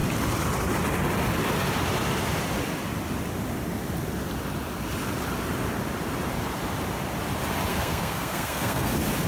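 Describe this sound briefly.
Small sea waves washing up and back over sand in the shallows, the rush swelling and easing in slow surges, with wind rumbling on the microphone.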